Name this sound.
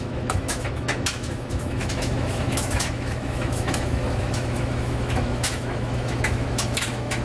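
clothes dryer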